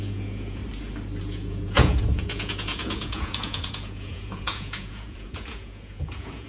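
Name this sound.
thumps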